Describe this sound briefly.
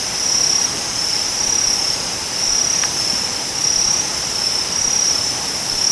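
Dusk insect chorus: a high-pitched trill that pulses in an even beat without letup, with a few faint bird calls scattered through it.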